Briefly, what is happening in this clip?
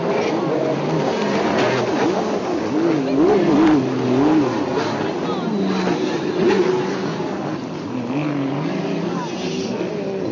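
Several runabout jet ski engines racing at high revs, their pitch climbing and dropping constantly as throttles open and close, the engines overlapping one another.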